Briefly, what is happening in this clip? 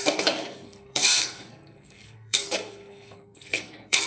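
A metal wok (kadai) being stirred during stir-frying.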